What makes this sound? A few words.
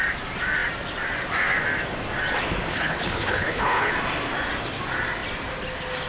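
birds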